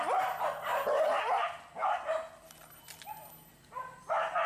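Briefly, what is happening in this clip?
Several hunting dogs barking and yelping almost without pause, the barks overlapping.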